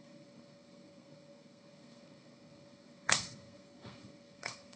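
Thin laser-cut plywood pieces of a wooden mechanical locomotive kit being handled: one sharp wooden snap about three seconds in, then three lighter clicks in the last two seconds.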